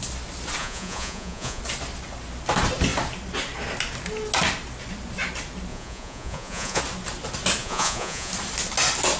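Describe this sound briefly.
Hands opening a cardboard hobby box of 2015-16 Fleer Showcase hockey cards and tearing into the packs.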